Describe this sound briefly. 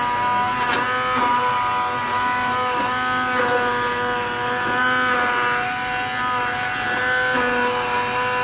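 Electric immersion blender running in a pot of cooked broccoli soup, puréeing it with a steady motor whine whose pitch dips slightly now and then as the blade meets the chunks.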